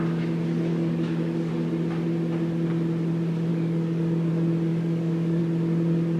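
Steady electrical machine hum, one low tone with a clear higher overtone, holding an even level throughout.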